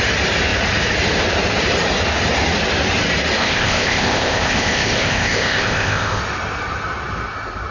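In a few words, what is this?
train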